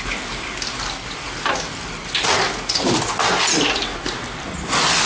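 A fork clicking and knocking against a frying pan and a foil tray as fried battered artichoke pieces are lifted out of hot oil, with a few sharp knocks about two and a half and three and a half seconds in. Under it the frying oil hisses faintly, with a short louder hiss near the end.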